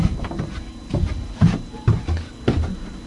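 Footsteps on wooden attic stairs: a string of dull thuds, roughly two a second, unevenly spaced.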